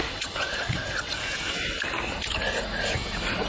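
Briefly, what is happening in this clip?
Close-up eating sounds of chewing chicken heads and rice.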